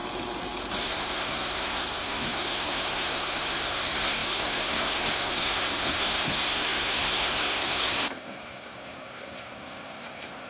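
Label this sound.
frying pan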